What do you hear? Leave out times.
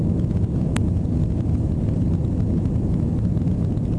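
Jet airliner's engines and wheels heard from inside the passenger cabin during the takeoff roll: a loud, steady, deep rumble.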